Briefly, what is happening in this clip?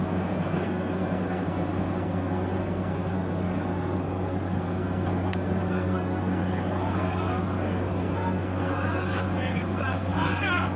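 Borehole drilling rig running steadily with a deep, even hum.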